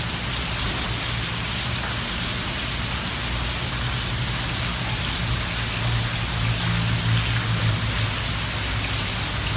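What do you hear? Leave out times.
Steady rain falling on trees, grass and a lake, an even hiss of many drops.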